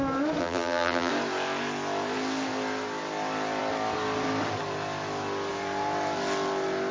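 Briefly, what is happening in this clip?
Drag-racing car engines at full throttle. First a launch, its pitch climbing and stepping at each gear change.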